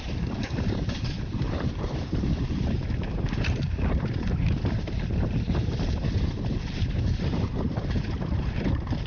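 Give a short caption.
Wind rushing over the camera microphone on a downhill mountain bike run, with the bike knocking and rattling over the trail's bumps.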